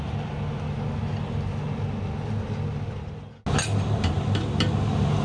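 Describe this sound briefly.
A metal spatula clatters and scrapes on a flat iron griddle as pav bhaji is stirred and fried, with frying sizzle and a steady low hum underneath.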